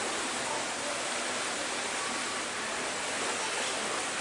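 Steady splashing and churning of pool water from a swimmer's flutter kick while swimming on a kickboard.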